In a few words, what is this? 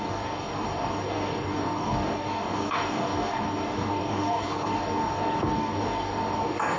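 kitchen utensil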